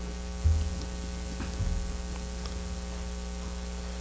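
Steady electrical mains hum in the microphone and sound system, with two soft low bumps about two-thirds of a second and just under two seconds in.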